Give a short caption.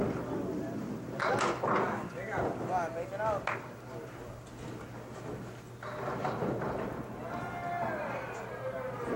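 Bowling alley ambience: a murmur of spectators' voices with a few sharp knocks of candlepin balls and pins.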